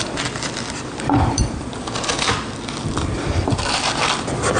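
Metal spoon scraping and scooping the seeds and stringy pulp out of a peeled curry squash half, in short scrapes, with one sharp knock about a second in.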